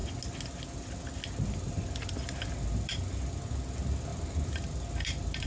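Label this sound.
metal clinking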